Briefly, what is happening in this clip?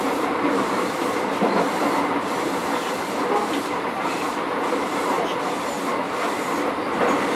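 Keio 7000 series electric train heard from inside the car while running, with a steady rumble of wheels on rail and a few clacks.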